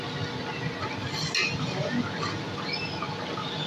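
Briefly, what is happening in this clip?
Stainless-steel perforated skimmer clinking against the side of a steel pot as it stirs softened bottle gourd pieces.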